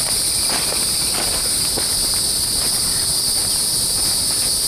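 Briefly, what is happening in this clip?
Steady high-pitched insect chorus droning in the woods.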